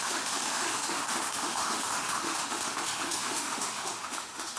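Audience applauding, a dense patter of many hands clapping that slowly dies away toward the end.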